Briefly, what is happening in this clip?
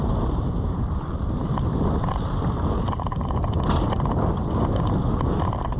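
Mountain bike being ridden along a dirt trail: a steady rush of tyre and wind noise, with scattered sharp rattles and knocks from the bike over bumps.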